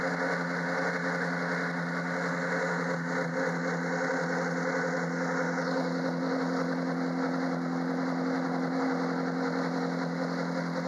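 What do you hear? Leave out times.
Ferrari 458 Challenge's 4.5-litre V8 idling steadily, an even engine note with no revving.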